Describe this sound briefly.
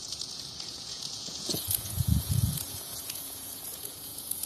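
Plantain pieces frying in hot oil in a clay cazuela over a wood fire: a steady sizzle full of small crackles and pops.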